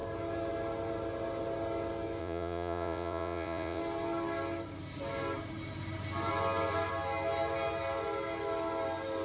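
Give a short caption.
GE CW44AC (AC4400CW) freight locomotives approaching and passing. The lead unit sounds its chord air horn in long blasts over the low rumble of the diesel engines.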